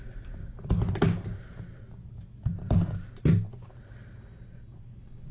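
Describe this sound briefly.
Hands handling a small sealed trading-card box: a few sharp knocks and taps as it is turned and pried at, with faint rubbing between. The box is stuck shut because its seal tape was not fully cut.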